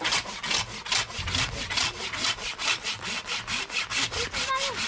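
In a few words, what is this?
scraping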